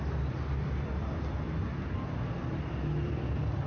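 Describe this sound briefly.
Steady city-street traffic rumble from a boulevard, a continuous low drone of engines and tyres with no single event standing out.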